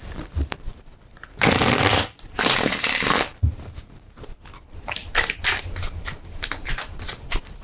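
A deck of tarot cards being shuffled by hand: two long swishes about one and a half and two and a half seconds in, then a rapid run of short card flicks near the end.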